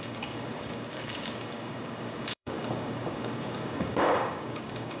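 A marker scratching across parchment paper in a quick series of short strokes. After a break comes a single loud, sharp knock a little over four seconds in.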